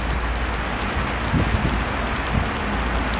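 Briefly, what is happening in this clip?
Steady rushing background noise.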